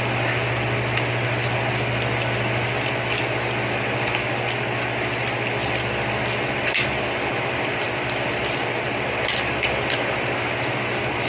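Scattered small plastic clicks and taps as a flexible gorillapod-style tripod and a phone holder are handled and fitted together, with one sharper click about six and a half seconds in and a quick cluster of clicks near ten seconds.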